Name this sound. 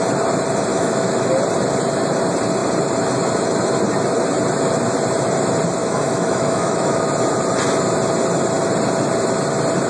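machinery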